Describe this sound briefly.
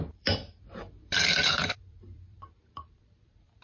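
Close-up handling of glass bottles on a hard tabletop: a series of clicks, taps and knocks as the bottles and their caps are handled and set down.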